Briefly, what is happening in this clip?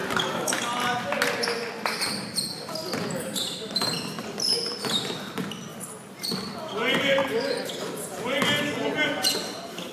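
A basketball dribbled on a hardwood gym court, with repeated sharp bounces echoing in the hall. Indistinct shouts from players and spectators come and go over the bouncing.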